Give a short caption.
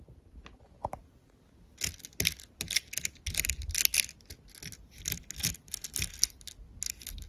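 Small plastic alphabet beads clicking and rattling in a plastic organizer compartment as fingers rummage through them picking out letters.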